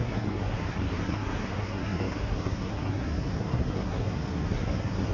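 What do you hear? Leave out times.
Jabiru J160 light aircraft in flight: its four-cylinder engine and two-blade propeller running steadily under a heavy, constant rush of wind on an outside-mounted camera.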